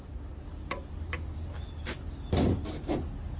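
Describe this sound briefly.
Ratcheting wrench clicking in short irregular runs as it loosens the bolts of the clamps holding an excavator's hydraulic hard line.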